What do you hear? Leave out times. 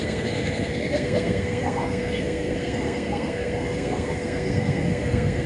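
Frogs calling at the water's edge.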